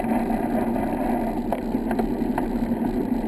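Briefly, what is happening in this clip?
Steady, muffled rumble of riding over a brick-paved path, tyre noise and wind on the camera, with scattered small clicks and knocks from bumps.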